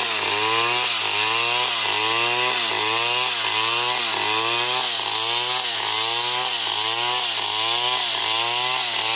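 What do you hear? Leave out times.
Stihl chainsaw running under load as its long bar cuts through a palm trunk.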